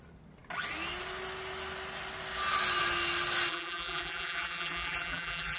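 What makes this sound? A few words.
circular saw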